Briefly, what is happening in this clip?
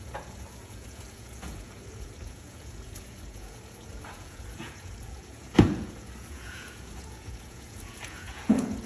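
Sauce of sausage, pig's ears and chicken feet simmering and sizzling in a pan on the stove, with a few sharp knocks spread through.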